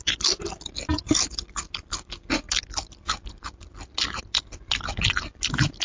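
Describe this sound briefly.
Close-miked eating sounds: a person chewing and crunching mouthfuls of chole chawal, a run of quick wet clicks and crunches broken by two short pauses.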